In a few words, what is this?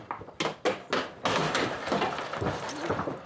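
horse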